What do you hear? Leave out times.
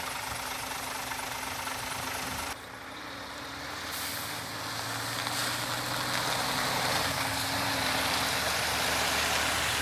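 Scania P400 truck's diesel engine running at idle.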